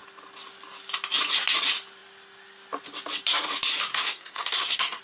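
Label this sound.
trim router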